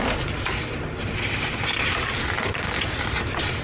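Fingers handling and rubbing planner paper pages: a sharp tap just after the start, then soft paper rustling with small ticks through the middle.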